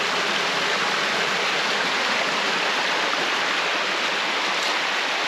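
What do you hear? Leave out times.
Running water of a small mountain stream rushing over rocks.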